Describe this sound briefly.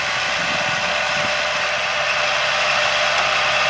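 Kubota L4708 47-horsepower tractor engine running steadily under load while pulling a rotary tiller through the soil. It is a continuous engine drone with a whine, growing louder as the tractor comes closer.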